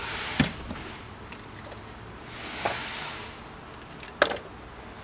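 A few light knocks and clicks of hand work: a cordless impact wrench set down on the cargo-floor carpet and a loosened bolt picked out by hand. Four separate clicks, the last one, near the end, the loudest.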